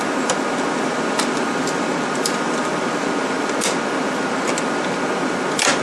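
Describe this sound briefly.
Small screwdriver clicking against the tiny mounting screws and metal bracket of a replacement laptop LCD panel as it is screwed into the lid: scattered light clicks.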